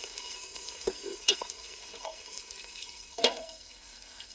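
Sliced onions sizzling in hot ghee in an aluminium pot, with a steel ladle stirring and clicking against the metal. A louder clink about three and a half seconds in as the lid goes on, after which the sizzle is slightly quieter.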